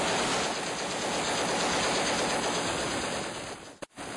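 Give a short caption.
Rapid, continuous machine-gun fire, loud and dense.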